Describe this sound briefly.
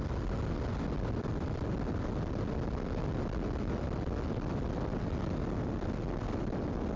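Motorcycle running steadily at road speed, heard as loud, even wind noise on the camera microphone over the engine and tyres.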